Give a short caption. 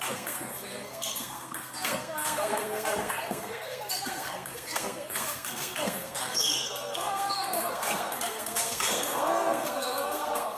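Table tennis rally: a ball clicking off rubber-faced paddles and the table in a run of sharp, irregularly spaced clicks during forehand drive practice. Indistinct voices carry on underneath in the hall.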